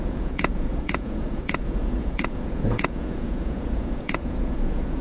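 Computer mouse clicking six times, single sharp clicks spaced irregularly about half a second to a second apart.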